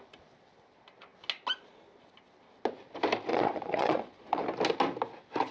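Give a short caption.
Plastic fairing panel of a Suzuki GSX-R being unbolted and pulled off the frame. A few light clicks from the Allen key and bolts.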